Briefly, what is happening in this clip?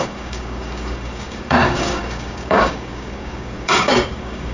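Metal spatula clinking and scraping against a cast-iron skillet and a glass baking dish as food is served onto a plate.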